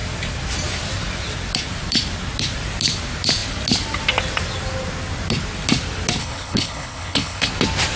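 An axe head knocking a bamboo stake into the ground: a series of sharp knocks, about two to three a second, starting about one and a half seconds in with a short pause near the middle.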